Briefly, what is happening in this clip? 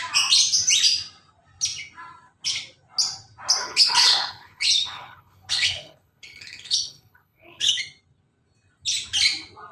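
Caged lovebirds chattering: runs of shrill, high chirps in short bursts with brief gaps between them.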